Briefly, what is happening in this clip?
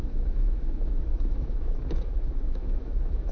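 Jeep Wrangler running steadily as it drives off-road: a constant low rumble of engine and drivetrain with a faint steady hum over it.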